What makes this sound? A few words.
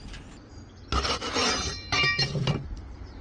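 clinking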